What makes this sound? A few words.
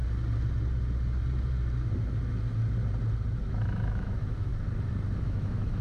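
outboard motor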